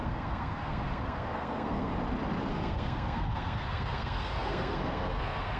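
Steady road noise of a car moving slowly in traffic: an even rush of tyres and wind with no distinct events.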